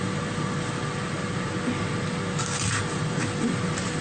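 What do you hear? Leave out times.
Knife cutting through an onion and tapping on a plastic chopping board.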